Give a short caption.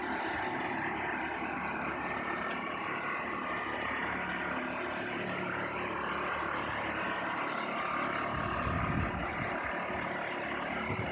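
Mobile boat hoist (travel lift) engine running steadily as it lifts a sailboat in slings.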